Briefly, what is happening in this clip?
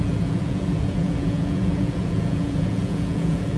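A steady mechanical hum, even and unchanging, with a constant low drone.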